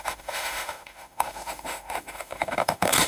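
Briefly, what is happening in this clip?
Cardboard-and-plastic window box of a die-cast model car being handled: short rustles and scrapes of the packaging as it is tipped and worked open.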